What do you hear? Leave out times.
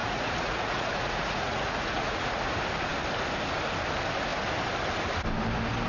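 Steady rushing of running floodwater.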